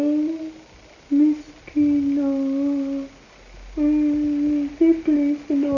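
A man humming a series of steady, low closed-mouth 'mm' notes, about five of them, each held for up to a second or so with short breaks between.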